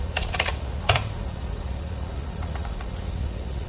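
A few quick keystrokes on a computer keyboard, typing a short search word, with the loudest tap just after a second in. A few fainter clicks follow later on.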